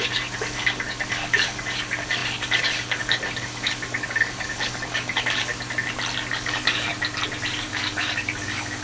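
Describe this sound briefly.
Garden pond fountain pump circulating CNC coolant, running with a steady low hum. Over it, the coolant stream trickles and splashes onto the machine table in an irregular crackle.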